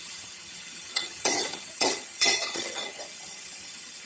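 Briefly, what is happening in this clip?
Chopped ginger sizzling steadily in hot oil in an aluminium pan.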